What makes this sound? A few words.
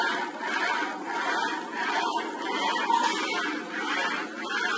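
machinery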